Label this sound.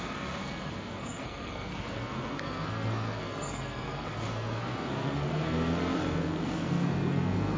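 bus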